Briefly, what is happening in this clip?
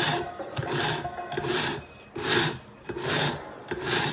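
Sharpening stone on a guided-angle rod system, stroked along a small pocket knife's blade clamped in the jig.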